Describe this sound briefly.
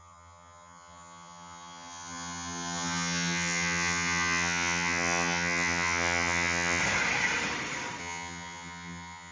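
Electric multiple unit passing through the station at speed.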